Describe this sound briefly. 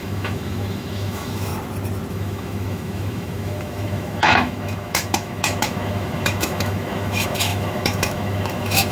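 A wire balloon whisk clinks a few times against the bowl.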